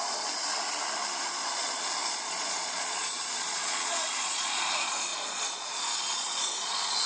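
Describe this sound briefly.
Short SC.7 Skyvan's twin turboprop engines running as it taxis.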